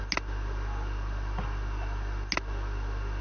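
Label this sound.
computer mouse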